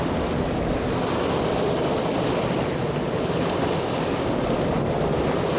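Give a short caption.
Wind blowing on an outdoor microphone over washing water, with a steady low engine drone underneath.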